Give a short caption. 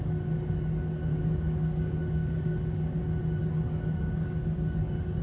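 Boeing 737-800 engines heard from inside the cabin while the airliner taxis: a steady loud hum with a low droning tone.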